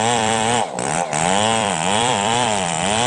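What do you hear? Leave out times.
Chainsaw running under load, ripping lengthwise through a coconut palm log.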